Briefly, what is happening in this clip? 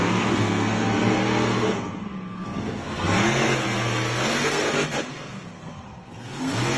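Monster truck engine revving hard, its pitch rising and falling over and over as the truck drives and turns on dirt.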